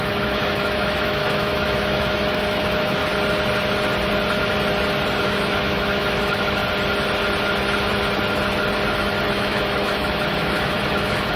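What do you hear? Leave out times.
Steady electrical hum with a few fixed tones over a faint hiss, unchanging throughout.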